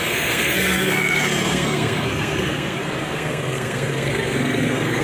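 Steady low hum of a running motor vehicle engine, a little louder from about half a second in.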